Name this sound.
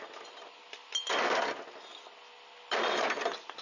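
gravel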